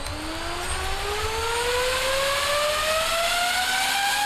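DJI FPV drone's motors and propellers whining, the pitch climbing steadily throughout, as turtle mode spins them up to flip the upside-down drone back onto its feet.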